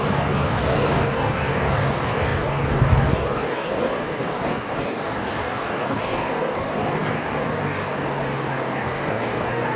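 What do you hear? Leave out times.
Wind rushing over the microphone while a Onewheel Pint rolls fast over pavement.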